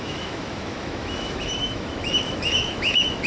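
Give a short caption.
Steady rush of a large waterfall.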